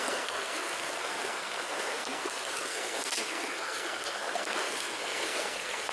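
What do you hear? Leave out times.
Steady rush of a small river's flowing water, with a few faint clicks.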